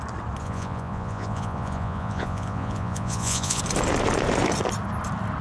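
A burst of light metallic jangling, starting about three seconds in and lasting about a second and a half, over a steady low hum.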